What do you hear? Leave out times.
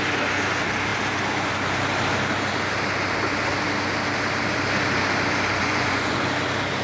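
Diesel engines of a transit concrete mixer truck and a trailer concrete pump running steadily under load as concrete is discharged into the pump hopper: a loud, even machinery drone with a low hum.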